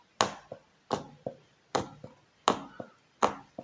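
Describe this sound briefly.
Punch needle stabbing through fabric stretched taut in a wooden embroidery hoop, one sharp pop with each stitch.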